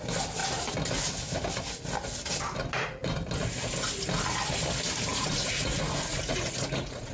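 Dishes scrubbed with a sponge and clinking in a kitchen sink, with a sharp knock about two and a half seconds in; then the tap runs steadily as they are rinsed, stopping near the end.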